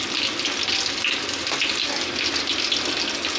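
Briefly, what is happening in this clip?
Flour-coated chicken pieces deep-frying in hot oil in a karahi: a steady bubbling sizzle with scattered crackles and pops.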